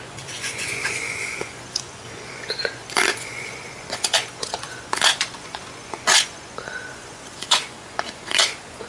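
Small pocket-knife blade scraping and shaving at a chunk of bark, in about seven short strokes roughly a second apart from about two and a half seconds in. The user is testing the edge, which he finds dull.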